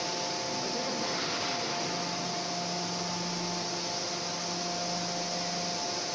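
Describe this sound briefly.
Steady drone and hiss of hydraulic forging-hammer machinery.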